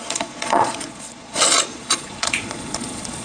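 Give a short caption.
Large knife cutting down through a chocolate-glazed cake, with several sharp knocks of the blade.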